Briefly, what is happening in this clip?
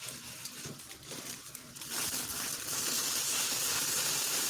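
Plastic packaging bag and tissue paper crinkling and rustling as a new handbag is unwrapped.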